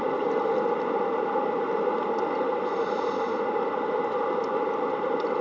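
Steady mechanical hum and rush of the plant's running intake pumps heard underwater, with a couple of steady tones and a few faint ticks.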